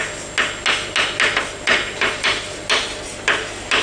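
Chalk tapping on a blackboard while writing, a dozen or so sharp, irregular clicks.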